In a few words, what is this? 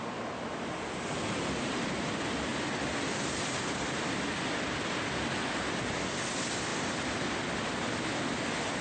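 bullet train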